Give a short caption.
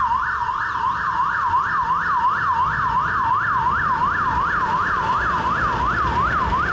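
Emergency vehicle siren on a fast yelp.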